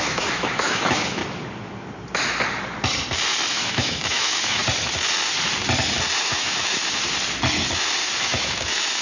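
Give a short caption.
Black Cat Rapid Fire 66-shot firework cake firing.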